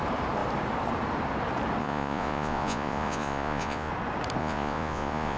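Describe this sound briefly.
City road traffic.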